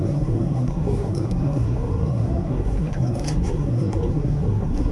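A boat engine running steadily: an even, low drone.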